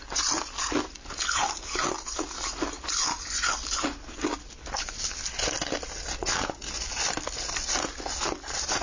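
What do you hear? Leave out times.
Crushed ice being bitten and crunched in the mouth, close to the microphone: a dense, irregular run of crisp crunches. At times the crackle of ice being crumbled in gloved hands and scooped with a spoon.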